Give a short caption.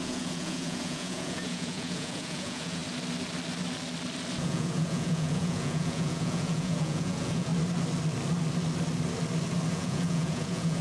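Steady machine hum over a constant hiss.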